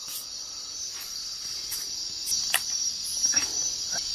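Night insect chorus of a tropical rainforest: crickets trilling steadily in a high, continuous band. A few faint clicks and rustles break in now and then.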